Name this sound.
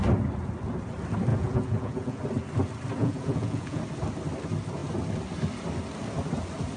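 thunderstorm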